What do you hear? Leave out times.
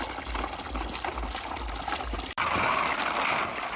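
Snails being washed by hand in water: water sloshing and splashing.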